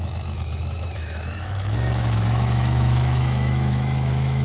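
Monster truck engine running with a deep, steady note. It is a little lower for the first couple of seconds, then comes back up louder and holds.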